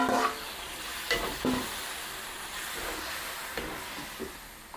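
Metal cooking utensil clanking and scraping against a pan while chicken is stirred in a sizzling sauce. A loud ringing clank comes just after the start, two more follow a second or so later, then lighter knocks over a steady sizzle.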